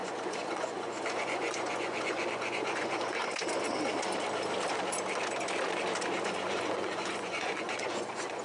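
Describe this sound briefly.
Four-wheel-drive vehicle crawling along a dirt off-road trail: the engine runs low and steady under a rumble of tyres on dirt, with small knocks and rattles from the body.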